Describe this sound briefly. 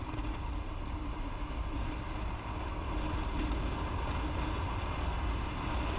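Motorcycle running at a steady speed on the road, with an even engine note over a strong low rumble.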